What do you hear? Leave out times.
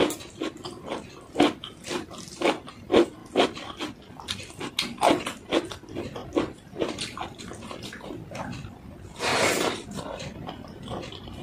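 Close-up mouth sounds of a person crunching and chewing raw cucumber slices and mouthfuls of rice and dal.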